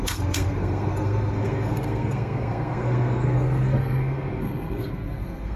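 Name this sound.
car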